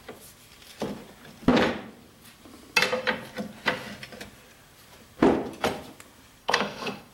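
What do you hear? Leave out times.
Steel leaf-spring pack being pried at with a long metal bar on a wooden bench.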